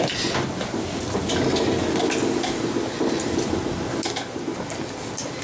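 Yu-Gi-Oh trading cards and foil booster packs being handled on a wooden table: scattered light clicks and taps with soft rustling, and a louder handling sound near the end.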